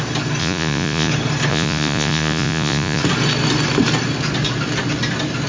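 Surface noise of a 78 rpm shellac record played on a Garrard changer, the stylus running in the lead-in groove: a steady hiss with frequent crackles and clicks over a low hum, and one louder pop about four seconds in.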